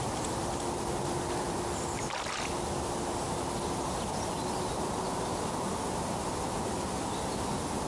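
Steady hum of distant road traffic, with a single short swish about two seconds in.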